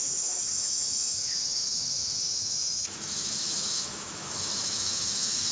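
Steady high-pitched drone of insects, joined about three seconds in by the hiss of a lawn sprinkler spraying water, which fades for a moment and then returns.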